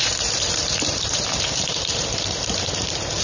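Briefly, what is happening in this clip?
Minced-meat seekh kababs sizzling and crackling as they shallow-fry in oil in a frying pan.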